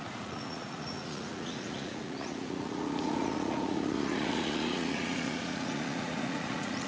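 A motor vehicle's engine passing on the road, growing louder about two and a half seconds in and then slowly fading. Faint short high chirps are scattered throughout.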